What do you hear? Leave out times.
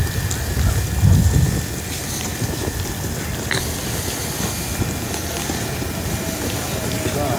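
Electric passenger train running past the platform, with loud gusts of wind buffeting the microphone.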